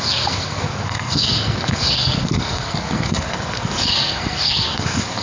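A dog gnawing on a wooden stick: irregular cracks and crunches as its teeth bite into the wood, with short scratchy scraping sounds in between.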